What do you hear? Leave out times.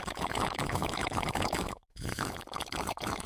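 Iced drink sucked noisily through a straw.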